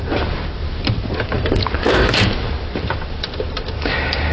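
Impact punch-down tool firing on a 66 punchdown block, seating and trimming the brown pair's wires in the clips: two sharp snaps close together about two seconds in, among lighter clicks of wires pressed into the block.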